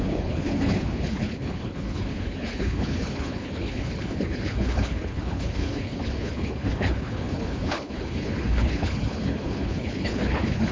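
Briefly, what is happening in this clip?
Canadian National manifest freight train's cars rolling past close by: a steady noise of steel wheels on rail, with a few sharp metallic clicks.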